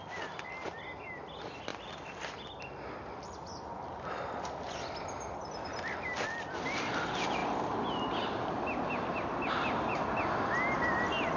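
Footsteps crunching through dry fallen leaves, getting louder in the second half, while small birds chirp and whistle short calls, including a quick run of chirps near the end.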